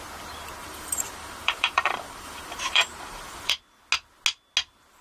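Sharp little metallic clicks and clinks of a pick working sticky pins out of an American Lock Series 20 brass lock core, over a wooden pin tray. There are about nine irregular clicks, ending in four louder ones in quick succession.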